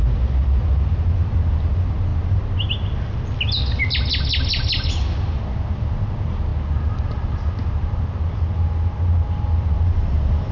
Mitte, Berlin, Germany - nachtigall in der gartenstraße
eine nachtigall am spielplatz gartenstraße, a nightingale at playground, gartenstraße
25 April 2015